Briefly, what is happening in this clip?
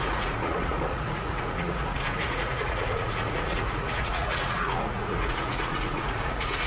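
Toothbrush scrubbing teeth with activated-charcoal whitening powder: a faint, scratchy brushing in stretches, easing off briefly a few times.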